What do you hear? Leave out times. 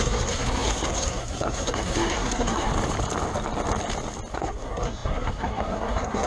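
Mountain bike descending a rocky, gravelly downhill trail.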